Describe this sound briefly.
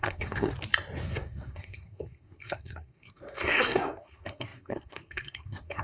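A person chewing and biting food close to the microphone: rice noodles in curry with fresh raw vegetables, giving irregular crisp crunches and wet mouth sounds.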